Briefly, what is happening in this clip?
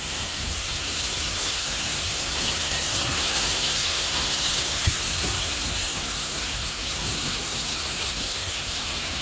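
Heavy rain pouring down on a wet street and pavement: a dense, steady hiss.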